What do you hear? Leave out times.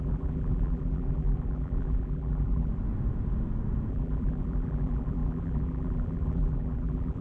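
A car driving at road speed, tyre and engine noise heard from inside the cabin, with a hum that falls in pitch as it slows.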